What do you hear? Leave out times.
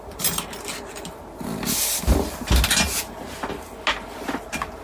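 Air rifle being handled and laid down on a rubber work mat: a series of irregular knocks and clunks, the loudest late on.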